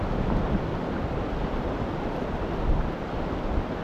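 Steady rush of a mountain river's flowing water, with wind rumbling on the microphone.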